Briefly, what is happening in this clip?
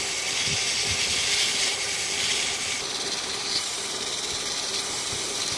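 Handheld rotary micro-motor tool with a small burr bit grinding detail into carved wood: a steady high hiss that brightens and fades as the bit presses in and lifts off, over a faint steady motor hum.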